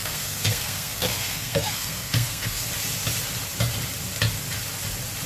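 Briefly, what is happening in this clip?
Minced pork sizzling in a hot black iron wok over high heat while it is stir-fried with a metal spatula, with scattered clicks and scrapes of the spatula on the wok. The meat is at the stage of browning until it changes colour and separates.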